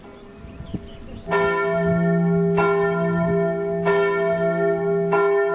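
Abbey church bell tolling. It starts about one and a half seconds in and strikes four times, roughly a second and a quarter apart, with a long ringing hum between strokes.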